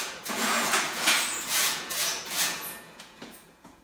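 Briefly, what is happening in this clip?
Metal wire cage being cleaned by hand: irregular knocks, scrapes and rattles of the bars, fittings and pull-out bottom grate.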